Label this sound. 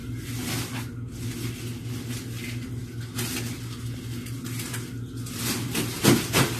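rustling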